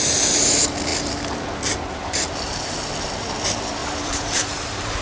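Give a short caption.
Water hissing and spattering from a rain gun sprinkler running at low pressure, with a steady hum underneath. The rain gun is not working properly because the pressure relief bypass is fully open.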